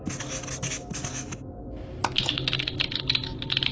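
A marker scratching across a surface in a few quick strokes, then a sharp click and rapid typing on a computer keyboard from about two-thirds of the way in.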